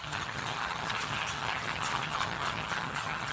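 An audience applauding: a steady wash of many hands clapping.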